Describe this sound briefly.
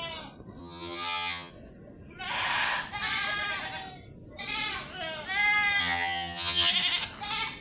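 Goats bleating over and over, a dozen or so calls, some overlapping, each with a wavering, quavering pitch.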